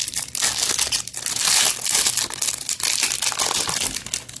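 Clear plastic wrapper of a trading-card pack crinkling and crackling as it is peeled off a stack of cards and the cards are pulled out. The crackle is dense and thins out near the end.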